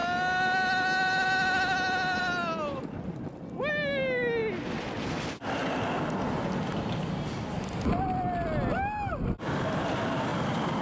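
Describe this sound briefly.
Roller-coaster riders whooping and screaming over the rushing noise of the ride: a "woo!".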